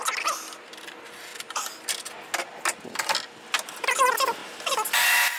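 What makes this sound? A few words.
bandsaw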